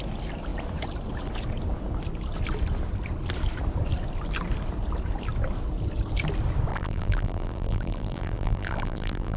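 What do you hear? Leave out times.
Wooden Greenland paddle dipping into calm sea water as a sea kayak is paddled, with scattered drips and small splashes over a steady low rumble.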